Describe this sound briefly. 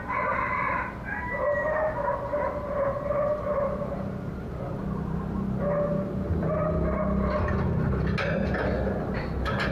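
Spotted dove cooing, mixed with a rooster crowing, in repeated drawn-out pitched calls.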